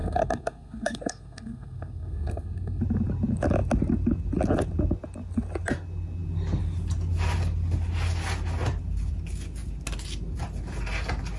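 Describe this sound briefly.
Kita flatbread being torn and broken into pieces by hand in a glass bowl: irregular crunching and crackling.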